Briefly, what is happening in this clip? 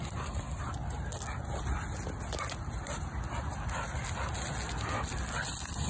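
A pit bull-type hunting dog making faint vocal sounds, with a few sharp clicks and crackles over a steady low rumble.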